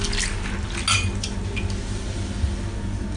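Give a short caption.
Water pouring and splashing off soaked sprouted moong beans from a steel bowl into a strainer in a steel pot, with hands swishing through the wet beans to float off the loosened green skins. A few sharp knocks.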